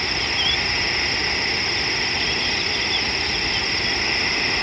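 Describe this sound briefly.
Wild outdoor ambience of an insect chorus.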